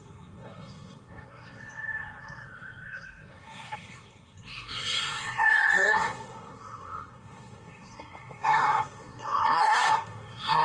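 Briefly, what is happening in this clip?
Domestic geese honking.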